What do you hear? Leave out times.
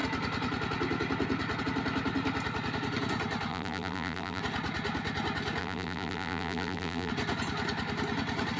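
Two-wheel walking tractor's single-cylinder diesel engine running steadily with an even firing beat as it works through scrub, its level swelling and easing a little as the load changes.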